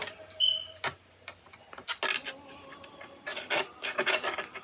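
Pipe cleaners rubbing and scraping as a green pipe cleaner is worked through a woven red pipe-cleaner purse: irregular scratchy rustles and clicks in short clusters.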